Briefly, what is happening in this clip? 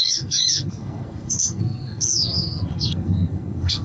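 Male olive-backed sunbird singing.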